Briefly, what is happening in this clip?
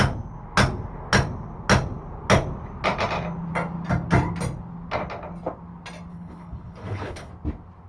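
Hand hammer striking a punch driven through a cold steel latch bar on a punch block over the anvil, each blow ringing metallically.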